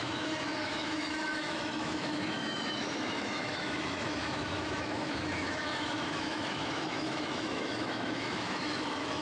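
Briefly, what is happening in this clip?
Double-stack intermodal container cars rolling past at steady speed: steel wheels clattering over the rails, with a high wavering squeal from the wheels.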